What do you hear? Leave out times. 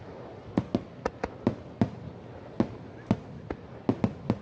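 Starmine fireworks barrage.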